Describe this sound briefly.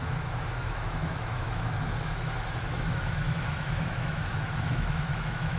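Passenger train carriage in motion, heard inside its compartment: a steady low rumble of wheels on rails and carriage running noise, with no marked changes.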